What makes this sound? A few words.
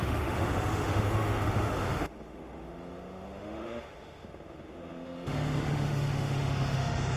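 vehicle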